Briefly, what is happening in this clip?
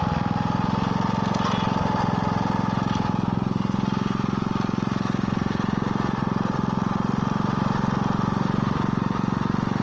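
Engine of a BCS 850 walk-behind tractor running steadily while it drives a Berta rotary plow through hard clay sod.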